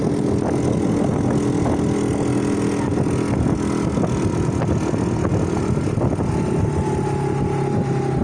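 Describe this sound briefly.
Engine of a wooden river longboat running steadily under way.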